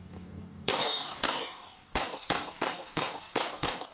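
A pistol string of about nine shots at steel plates: two spaced shots, then a faster run of seven. Each hit leaves the steel plates ringing.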